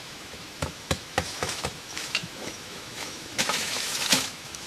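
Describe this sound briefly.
A run of about five sharp knocks in quick succession, like material being tapped or struck by hand.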